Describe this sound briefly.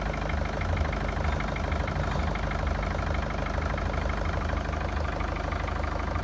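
Mercedes-Benz OM611 2.2-litre four-cylinder common-rail diesel (CDI) running.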